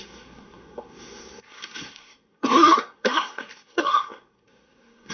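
A person coughing in a run of harsh, short coughs starting about two and a half seconds in, with one more cough near the end, after drawing on a lit cigarette.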